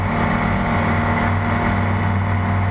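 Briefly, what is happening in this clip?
Light aircraft's piston engine and propeller running at climb power, heard from inside the cockpit as a loud, even drone with a strong low hum.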